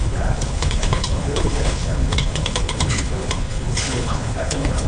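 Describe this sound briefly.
Okonomiyaki batter and shredded cabbage sizzling on a hot steel tabletop griddle while two metal spatulas chop and scrape against the plate in quick, uneven strokes, over a steady low hum.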